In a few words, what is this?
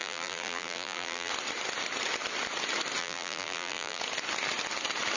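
rain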